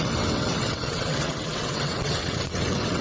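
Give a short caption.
Honda GX35 four-stroke engine on a brush cutter running steadily under throttle as its 2.2 mm nylon line cuts grass.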